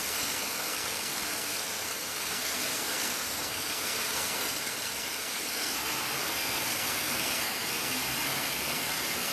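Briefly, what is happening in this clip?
PS-21EC S4 bottle-cap inspection machine running: the steady, loud noise of its cap feeder, spinning disc and vacuum conveyor, with no clear tone.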